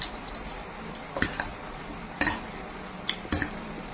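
Two metal forks clicking against each other and against a ceramic plate as a heap of noodles is lifted and tossed, about ten sharp clinks at irregular intervals.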